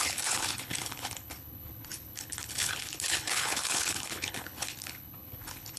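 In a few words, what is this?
card pack wrapper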